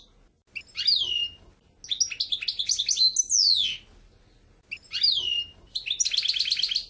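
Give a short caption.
European goldfinch singing.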